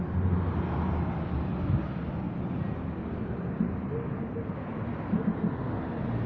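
Road traffic going by: a steady rumble of passing vehicles, swelling about half a second in.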